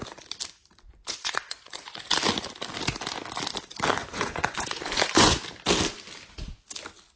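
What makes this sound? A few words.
plastic packet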